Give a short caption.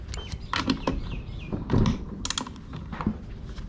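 Ratchet driver clicking as it is wound back and forth to undo a fastener.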